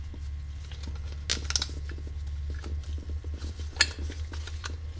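Light handling noises as a paper gasket is fitted onto a metal transmission front cover: soft rustling and small metallic clicks, with a couple of sharper ticks, over a steady low hum.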